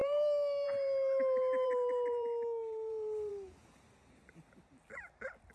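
A man doing a werewolf howl at the full moon: one long howl that swoops up at the start and then slowly sinks in pitch, lasting about three and a half seconds. Another person laughs under it.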